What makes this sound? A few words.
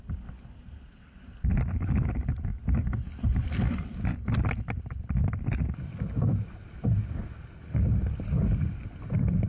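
wind and surf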